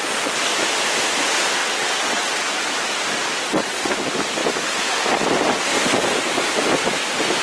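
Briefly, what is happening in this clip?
Rough sea churning and breaking white along a cruise ship's hull, a steady rush of water. Wind buffets the microphone in brief gusts now and then.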